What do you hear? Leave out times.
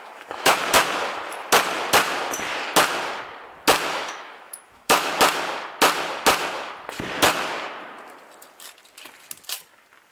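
Rapid gunshots fired in quick pairs and short strings, with brief pauses between groups, each shot echoing.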